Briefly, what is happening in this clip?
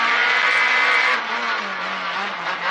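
Rally car engine heard from inside the cockpit at full stage pace, revs climbing hard again and again with quick drops between, as at gear changes.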